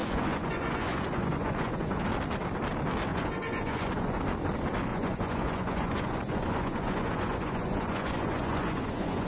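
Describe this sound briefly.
Wind rushing over the microphone at an open bus window, mixed with the bus's road and engine noise at highway speed.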